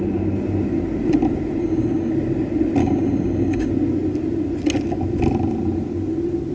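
A great tit on the seed-covered floor of a feeder, its feet and beak making a handful of short, sharp clicks and taps, the loudest about four and a half seconds in. A steady low hum runs underneath.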